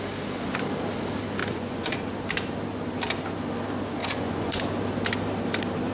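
Keys being pressed one at a time on a computer terminal keyboard during data entry: about ten separate clicks, unevenly spaced, over a steady low hum.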